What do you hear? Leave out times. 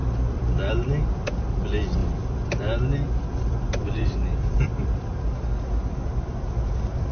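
Car driving along a road, heard from inside the cabin.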